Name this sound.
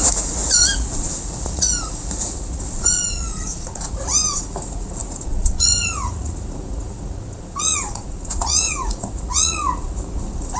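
kitten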